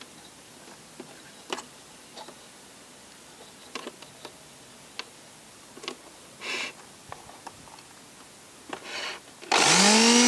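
Light clicks and plastic handling sounds from the blender's top drive coupling, then the MX-T3PN blender's motor, its broken coil winding repaired, is switched on with a push button about nine and a half seconds in. It spins up quickly to a high whine, runs briefly, and with a click near the end starts to wind down.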